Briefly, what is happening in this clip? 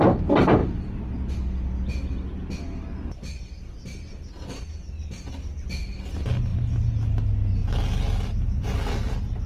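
Cloth and cotton threads being handled and pulled at a wooden hand loom: irregular rustling and light clicks over a low outdoor rumble.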